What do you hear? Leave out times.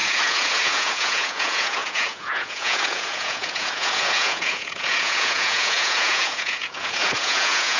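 Skis hissing and scraping over snow during a run.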